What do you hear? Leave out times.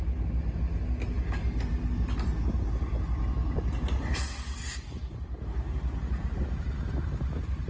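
TE33AC diesel locomotive engine running with a heavy, steady low drone as the train rolls past, wheels clicking now and then over rail joints.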